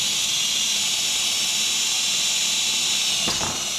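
Cordless drill running steadily, its large twist bit boring into a wooden door with a hissing sound, with a brief wavering in pitch about three and a half seconds in.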